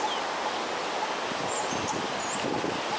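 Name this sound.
outdoor ambience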